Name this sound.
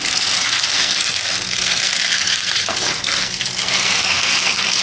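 wet concrete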